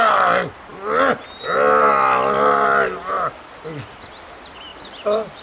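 Two loud, drawn-out cries: a falling one at the start and a long, steady one about one and a half seconds in. Faint short high chirps follow near the end.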